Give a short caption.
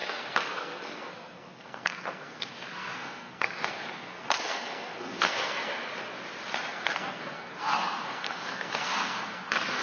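Ice hockey skates scraping and carving on rink ice in repeated hissing surges, with many sharp clacks of sticks and pucks and thuds of a goalie's pads dropping onto the ice.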